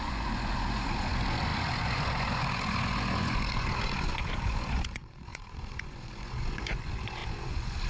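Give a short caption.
Small helicopter's rotor and engine running.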